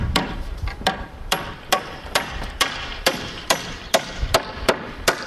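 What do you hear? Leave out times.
Hammer driving a 16d nail at an angle through a 2x4 brace into a wooden wall stud (toenailing).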